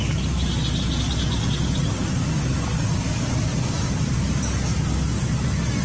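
Steady low rumble of nearby road traffic, with a faint brief high chirp right at the start.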